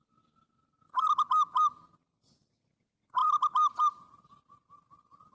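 Zebra dove (perkutut Bangkok) cooing. It gives two loud phrases of about four short, hooked coos each, about two seconds apart, the lure call used to draw in wild perkutut. A soft, rapid purring trill runs between and after them.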